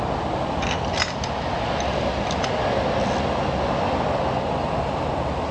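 Steady rushing machine noise, like a running shop fan, with a few light clicks about half a second in and again just before the middle.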